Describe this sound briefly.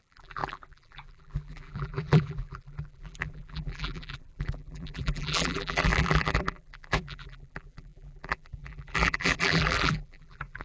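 Water splashing and gurgling close to a camera that dips in and out of a river.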